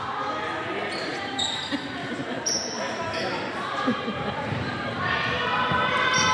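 A basketball bouncing on a hardwood court in a large, echoing gym, with players' voices and a few short high squeaks.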